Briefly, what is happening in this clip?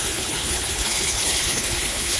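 Electric disinfection fog machine (heated atomizing sterilizer) jetting out fog with a steady hiss.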